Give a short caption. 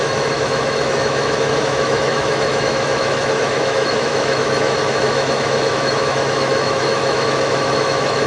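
Metal lathe running steadily, its motor and gearing giving a constant hum with several steady tones.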